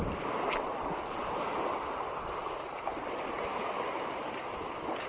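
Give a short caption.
Small waves lapping and breaking on a shallow shoreline, a steady wash with slight swells, and gusts of wind knocking on the microphone now and then.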